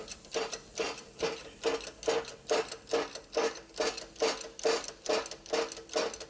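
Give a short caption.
Hand-pumped bottle-jack hydraulic shop press being worked while it presses a hub into a new wheel bearing.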